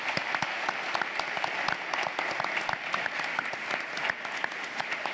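Audience applause: many hands clapping together in a dense, steady patter.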